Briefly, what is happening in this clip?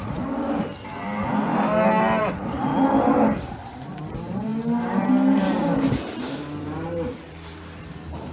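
Herd of cows mooing again and again, often several calling at once, with low and higher-pitched moos that rise and fall.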